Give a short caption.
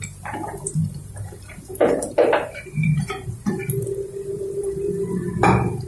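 Chopped okra tipped from a steel bowl into a hot nonstick kadhai: scattered light taps and clicks as the pieces land.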